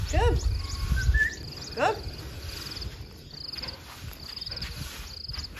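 Insect chirping in short pulsed trills, repeating about once a second, with two brief sweeping calls in the first two seconds and a low rumble at the start.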